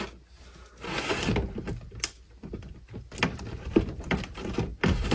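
A stainless steel DuraVent chimney pipe being worked into a wall thimble: stretches of scraping, with a few sharp metal knocks.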